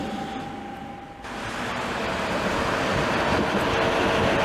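A tram running on street track, rolling noise with a steady whine. After an abrupt cut about one and a half seconds in, a tram passes close by and grows louder.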